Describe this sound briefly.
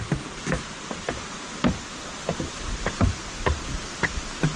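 Footsteps climbing a wooden staircase.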